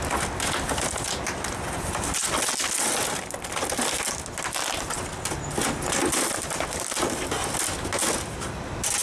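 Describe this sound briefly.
Thin plastic diffuser and reflector sheets from an LG 47LN5400 LED TV's backlight being peeled up and handled, crinkling and crackling irregularly.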